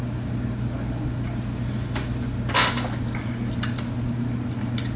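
Someone sipping and tasting a drink from a glass: a few faint, short mouth and glass sounds over a steady low hum, the clearest nearly three seconds in.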